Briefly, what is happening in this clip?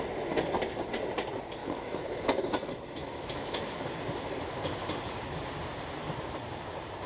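A train of three coupled EN57 electric multiple units passes close by, its wheels clacking irregularly over rail joints above a steady running rumble.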